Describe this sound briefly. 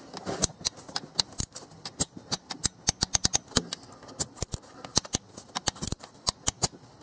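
Ratcheting torque wrench clicking as it tightens water pump bolts on the final torque pass to 228 inch-pounds (19 ft-lb). Sharp clicks come in short quick runs with pauses between strokes.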